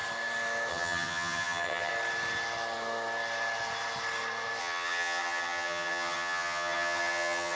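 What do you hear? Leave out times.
Small quadcopter drone's propellers running with a steady whine.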